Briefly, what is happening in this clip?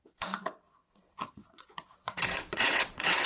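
3D-printed PLA gearbox parts being handled and fitted together by hand: scattered plastic clicks and knocks.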